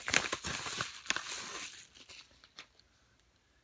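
Kraft padded bubble mailer crinkling and rustling as it is handled and opened, thick for about two seconds, then tapering into a few faint rustles as the contents come out.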